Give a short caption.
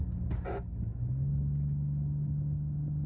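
In-cabin sound of a straight-piped Lexus GS300's 2JZ-GE inline-six, muffler and resonator deleted, while driving: a loud, steady exhaust note whose pitch rises and falls several times as the engine speed changes.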